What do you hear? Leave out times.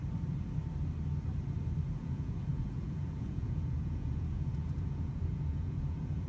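Passenger-plane cabin noise on the descent to land: the steady low rumble of engines and rushing air heard from inside the cabin, with a faint steady high tone above it.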